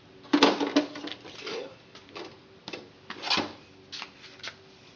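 A series of irregular metallic clanks and knocks as a small blower motor pulled from a space heater is handled and set down on the heater's sheet-metal casing; the first clank, about half a second in, rings briefly.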